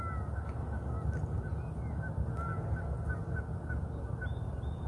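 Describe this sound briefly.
Birds calling in the distance: a quick string of short, high calls over a steady low rumble.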